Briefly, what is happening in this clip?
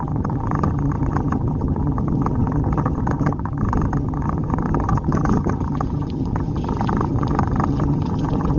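A cross-country mountain bike being ridden on a rough tarmac lane, heard from a camera on the bike or rider: a steady low rumble of tyres and wind on the microphone, with frequent small knocks and rattles over bumps.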